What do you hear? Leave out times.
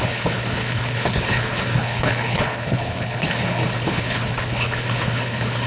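Chicken pieces frying in their own rendered fat in a stainless steel pot, sizzling steadily while a cooking spoon stirs them and clicks and knocks against the pot.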